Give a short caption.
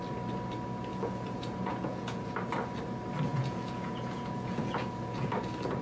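Irregular light clicks and taps as a circuit board is handled and pressed into place on a plastic incubator lid frame, over a faint steady tone.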